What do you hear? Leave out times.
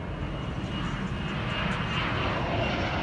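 Twin-engine jet airliner climbing out just after takeoff and passing overhead.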